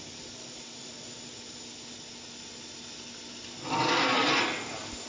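Steady hum of a CNC metal-spinning machine's automatic loading cell. About four seconds in, a loud, rasping rush of noise lasting about a second comes from the suction-cup loader as it works the aluminium blank.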